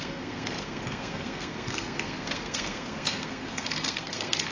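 Paper burger bag crinkling in the hands as a hamburger is bitten and chewed, a steady run of small crackles.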